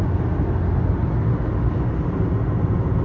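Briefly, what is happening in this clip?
Steady road and wind noise inside a Toyota Prius cabin at highway speed, a low, even rumble.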